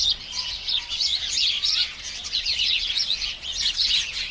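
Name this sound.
sparrow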